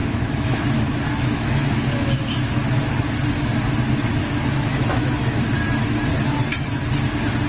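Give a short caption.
Steady low rumble of Korean BBQ restaurant background noise, with a few faint clinks of tableware.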